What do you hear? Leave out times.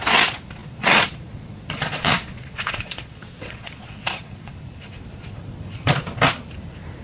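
Scissors snipping thin plastic: a handful of sharp cuts at irregular intervals, with quieter clicks and handling rustle between them.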